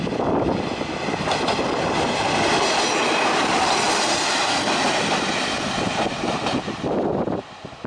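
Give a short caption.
Kanto Railway KiHa 2400 single-car diesel railcar passing close by.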